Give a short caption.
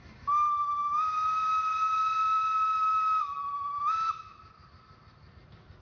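SLM H 2/3 rack steam locomotive whistling.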